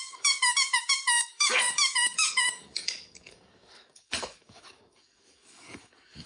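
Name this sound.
squeaky toy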